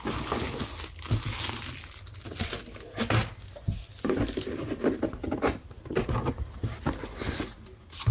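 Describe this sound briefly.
Hands unpacking a cardboard box: a wrapping sheet crinkling and rustling, and cardboard flaps and inserts scraping and tapping, with a few sharper knocks.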